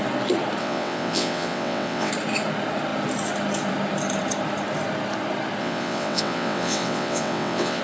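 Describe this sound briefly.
Light metallic clicks and ticks of a precision screwdriver working the tiny screws out of an iPod Touch 4th generation's metal middle plate, scattered and irregular.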